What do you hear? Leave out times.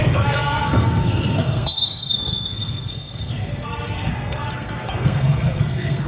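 Basketball game in a gym: a ball bouncing on the hardwood court, sneakers squeaking now and then, and players calling out to each other, all echoing in a large hall.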